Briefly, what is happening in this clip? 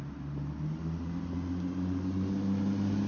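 Ford Explorer Sport Trac's 4.0-litre V6 through an aftermarket Magnaflow exhaust, pulling away with a deep, loud exhaust note.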